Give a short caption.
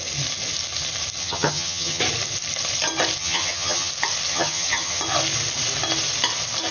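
Chopped ginger, garlic and green chillies sizzling steadily in hot oil in a metal pan, freshly added for sautéing, while a spatula stirs them with repeated scrapes and taps against the pan.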